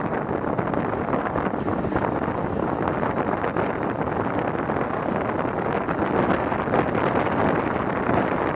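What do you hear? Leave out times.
Steady rush of wind buffeting a handlebar-mounted Garmin VIRB action camera's microphone on a bicycle riding at about 40 km/h.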